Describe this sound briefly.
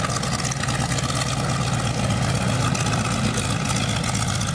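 Propeller aircraft's piston engine running steadily at close range, a loud, even drone with no change in pitch.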